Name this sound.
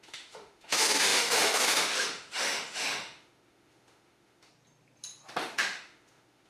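impact wrench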